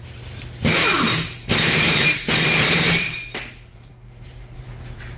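Three short, harsh bursts of mechanical tool noise in quick succession, starting about half a second in, over a low steady hum.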